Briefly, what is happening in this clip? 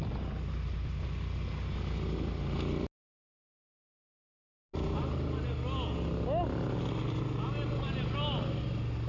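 Motorcycle engine running under way.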